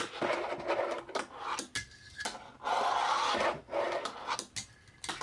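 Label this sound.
fingerboard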